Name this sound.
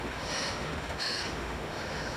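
breathing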